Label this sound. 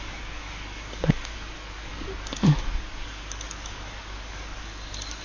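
computer mouse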